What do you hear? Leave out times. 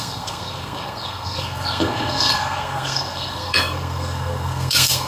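Metal spatula scraping and clinking against a stainless-steel wok and a plate while stir-fried bamboo shoots are dished out.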